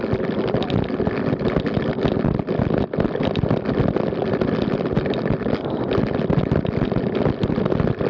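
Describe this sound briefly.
A road bicycle rattling over cobblestones, heard through an action camera riding along with it: a dense, continuous clatter of wheels and frame jolting on the stones.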